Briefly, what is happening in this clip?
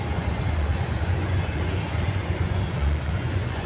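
Steady low rumble of vehicle engines and traffic on a street.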